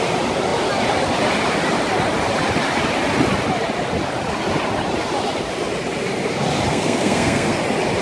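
Sea surf breaking and washing over a rocky shore platform, a steady rush of waves.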